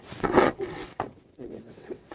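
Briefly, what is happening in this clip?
Small outboard motor on an inflatable dinghy being pull-started: a few short pulls on the starter cord.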